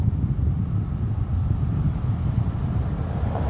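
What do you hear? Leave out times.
Steady low diesel rumble of an idling concrete mixer truck.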